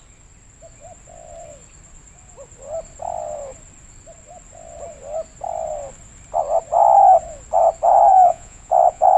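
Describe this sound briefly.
Spotted dove cooing.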